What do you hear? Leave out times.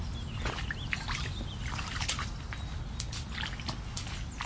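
Hiking boots splashing and sloshing through shallow water that covers a wooden boardwalk, in a run of irregular wet steps.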